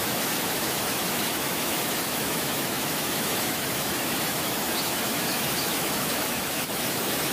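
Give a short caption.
Waterfall: a steady, loud rush of falling water, with a few faint, short high chirps over it.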